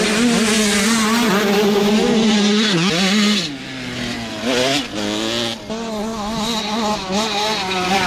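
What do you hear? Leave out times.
Several children's dirt bikes run on a dirt track, their small engines revving up and down as the riders open and close the throttle and shift. They are louder while near.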